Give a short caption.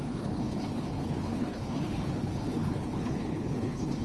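JCB 3DX backhoe loader's diesel engine running steadily as the backhoe arm digs and swings soil.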